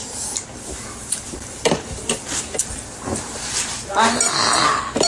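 Cutlery clinking against a bowl of meatball soup during eating: a handful of separate light clinks, scattered irregularly.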